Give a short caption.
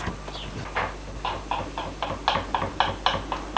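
Knife chopping on a wooden cutting board.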